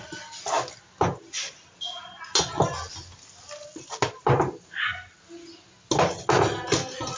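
Handfuls of cooked glutinous rice scooped by hand from an aluminium pot and dropped into a wok, with irregular thuds and knocks of hand and rice against the metal.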